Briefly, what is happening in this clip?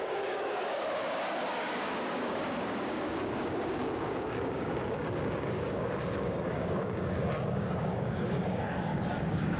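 Jet engine noise from a pair of Sukhoi Su-22 fighter-bombers flying a display pass.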